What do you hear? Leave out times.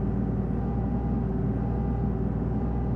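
Mini excavator's diesel engine running steadily.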